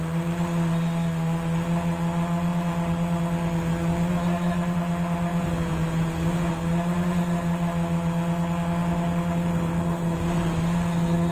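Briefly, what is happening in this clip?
Electric motors and propellers of a hovering camera drone, a loud steady buzzing hum heard from the camera mounted on the aircraft, its pitch wavering only slightly.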